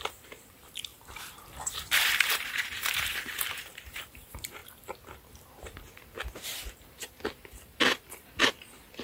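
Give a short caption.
A person biting and quietly chewing a wrap of fresh chwinamul leaf around gimbap: faint scattered crunches and wet mouth clicks.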